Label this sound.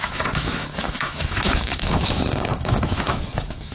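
book pages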